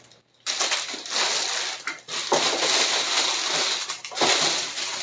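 Clear plastic packaging wrap crinkling and rustling as it is handled. It starts just under a second in and goes on in long stretches with two short pauses.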